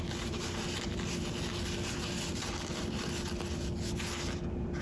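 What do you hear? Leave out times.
Granulated sugar grating and rustling as fried doughnuts are pressed, rubbed and turned in a bowl of sugar, in long gritty strokes with a few brief pauses. A faint steady hum runs underneath.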